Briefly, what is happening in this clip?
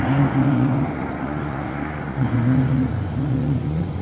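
Road traffic passing on a highway, with about four vehicles going by one after another.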